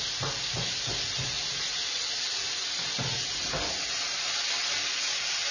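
Cherry tomatoes sizzling steadily in an aluminium frying pan over a high gas flame. A knife chops on a wooden board about three times a second for the first second and a half, and near the middle the pan is tossed, after which the sizzle swells.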